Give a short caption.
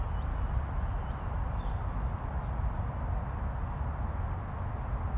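Outdoor ambience.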